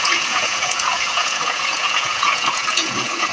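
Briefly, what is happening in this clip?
Battered chicken pieces deep-frying in a pot of hot oil: a steady sizzle with many small crackles and pops.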